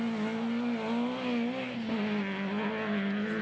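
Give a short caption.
Rally cars, one of them a Ford Fiesta, driving flat out along a special stage, cut one pass after another. Their engines climb steeply in pitch and drop back again and again with each gearshift and lift off the throttle.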